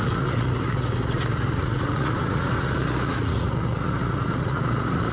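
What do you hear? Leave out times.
Yamaha Vixion motorcycle's single-cylinder four-stroke engine running while riding in traffic, with rushing air.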